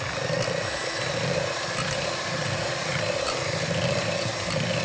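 Electric hand mixer running steadily, its beaters whipping a butter, powdered sugar and egg yolk batter in a steel bowl, with a few sharp clicks as the beaters knock the bowl.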